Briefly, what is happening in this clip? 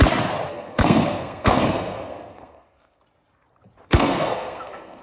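Gunfire from a shooter working through a 3-gun stage.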